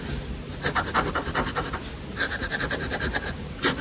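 Steel nib of a vintage Esterbrook J fountain pen scratching across paper, faint, in short runs of quick back-and-forth strokes. The scratchy sound is the sign of a nib with a lot of feedback, scratchy rather than smooth.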